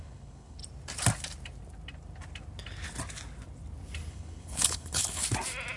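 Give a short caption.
Siberian husky making short whining cries at a horse through a chain-link gate.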